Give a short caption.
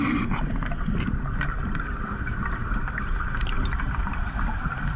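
Scuba diver breathing underwater through a regulator.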